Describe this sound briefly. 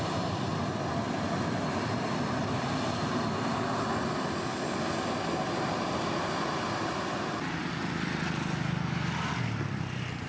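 Boeing 737-800's CFM56-7B turbofan engines running at taxi power: a steady jet roar with a high whine, swelling and easing several times as the airliner taxis.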